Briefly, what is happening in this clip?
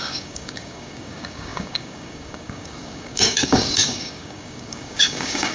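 Metal spoon clinking against a dish during spoon-feeding. There are a few faint ticks.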